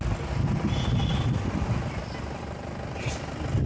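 Low, uneven rumble of wind buffeting the microphone, swelling near the end; no bangs or blasts.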